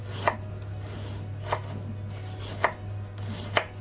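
Kitchen knife slicing a cucumber into thin rounds on a bamboo cutting board: four crisp knocks of the blade meeting the board, about one a second.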